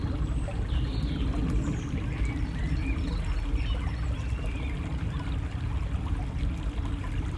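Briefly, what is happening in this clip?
Small birds chirping in short calls scattered throughout, over a steady low rumble of background noise.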